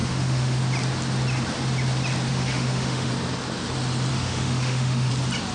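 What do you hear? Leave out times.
Birds chirping now and then over a steady low hum.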